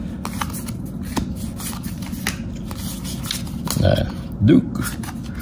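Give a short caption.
Stiff paper trading cards being handled and flipped through by hand: quick light clicks and slides as cards are pulled off one another and set down.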